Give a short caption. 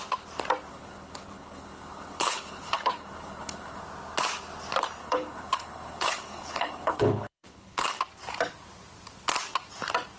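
Integrally suppressed 9mm carbine, a Spikes Tactical Brown Recluse, fired in quick strings.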